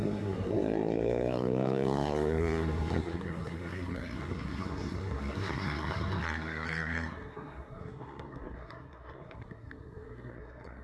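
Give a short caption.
Ice-racing motorcycle engine revving up and down hard as the bike laps the track.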